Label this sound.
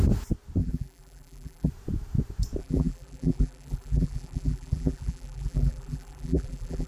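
thumps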